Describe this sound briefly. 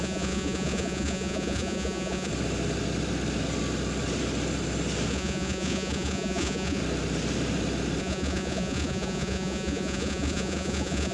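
Diesel engine of a Hitachi Zaxis hydraulic excavator running steadily, an even drone that holds the same pitch throughout.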